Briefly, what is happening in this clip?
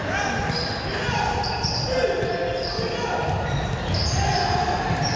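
Basketball game on a hardwood gym floor: the ball bouncing and sneakers squeaking.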